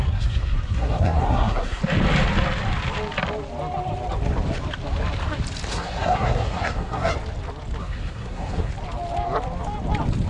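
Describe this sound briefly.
A mixed flock of Canada geese and trumpeter swans honking continuously, many overlapping calls at once.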